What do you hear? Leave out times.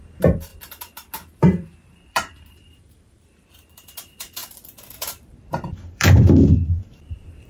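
Irregular knocks and clicks of things being handled.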